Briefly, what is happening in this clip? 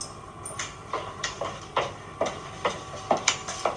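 Stiletto heels clicking on a hard floor as someone walks.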